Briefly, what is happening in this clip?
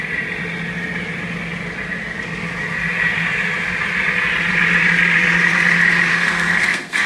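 Sound unit of a Prairie Shadows N scale FPA-4 diesel locomotive playing its engine sound through a tiny onboard speaker, with the train rolling on the track.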